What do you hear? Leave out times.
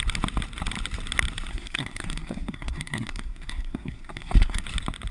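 Mountain bike running fast down a dirt singletrack: tyres rolling over the ground, with the bike rattling and knocking over bumps and roots throughout.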